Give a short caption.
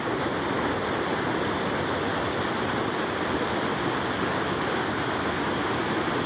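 Muddy floodwater of a swollen creek rushing over and around a corrugated plastic culvert pipe, a steady churning rush of water.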